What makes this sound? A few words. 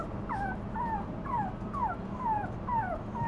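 puppy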